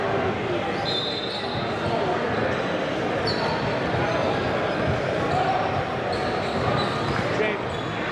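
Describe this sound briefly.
Basketball being bounced on a hardwood gym court, with short high sneaker squeaks several times over steady crowd chatter.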